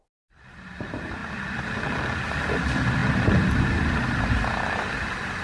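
Steady low hum and hiss of background noise, fading in after a moment of silence, with a few faint knocks around the middle.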